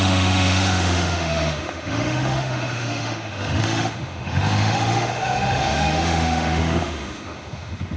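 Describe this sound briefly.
Modified off-road 4x4's engine revving hard under load, in repeated surges whose pitch rises and falls.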